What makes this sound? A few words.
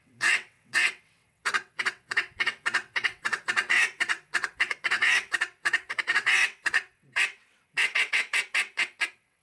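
duck call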